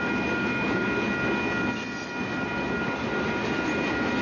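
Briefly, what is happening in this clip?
Freight cars, tank cars and boxcars, rolling past over the rails with a steady clatter and rumble, while the crossing signal bells ring continuously.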